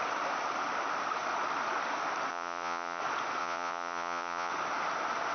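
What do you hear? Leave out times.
Creek water running steadily over a small low weir, a constant rushing with no breaks.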